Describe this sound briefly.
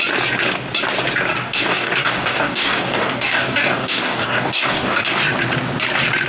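Metal spatula and turner scraping and clattering irregularly against a large steel wok as fried chicken is tossed through a bubbling chili sauce for dakgangjeong, with the sauce sizzling underneath.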